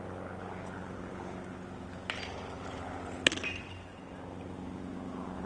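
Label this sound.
baseball impact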